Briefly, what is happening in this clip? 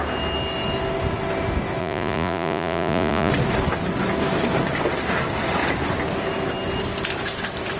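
Heavy machinery running with a steady whine.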